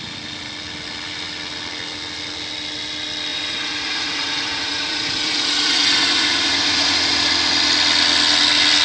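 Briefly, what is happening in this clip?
Electric radio-controlled helicopter on T-Rex 700 mechanics flying: a steady whine from the electric motor and gears over the rotor noise.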